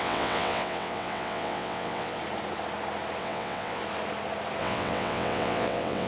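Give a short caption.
Tour boat's engine running with a steady drone, under a broad rush of wind and water that shifts abruptly in level a few times.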